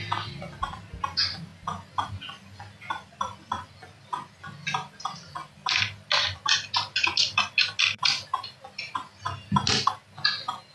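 Small, sharp clicks and taps of a laptop Wi-Fi card being pressed into its slot and its antenna cable connectors being handled, with a quick run of louder clicks about five and a half to eight and a half seconds in and a sharper knock about nine and a half seconds in.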